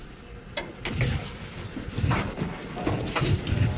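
Irregular clicks, knocks and handling noise of hands fitting a small plastic clamp.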